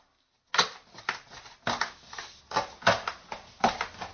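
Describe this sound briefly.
A dog chewing and tearing cardboard.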